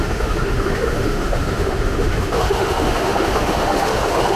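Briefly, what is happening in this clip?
Small mountain brook running through a drainage culvert pipe.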